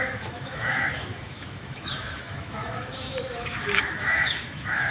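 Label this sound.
peafowl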